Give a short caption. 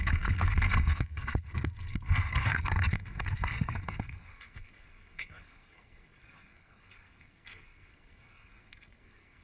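Mountain bike riding down a dirt track, heard from a camera mounted on the bike: wind on the microphone, tyres on the dirt and the bike rattling and knocking over bumps.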